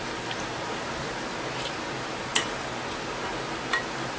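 Wooden spatula stirring cherry tomatoes in a glass mixing bowl, knocking lightly against the glass three times: once about two and a half seconds in, twice near the end. A steady low hiss lies under it.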